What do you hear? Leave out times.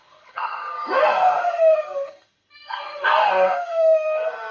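Dog howling.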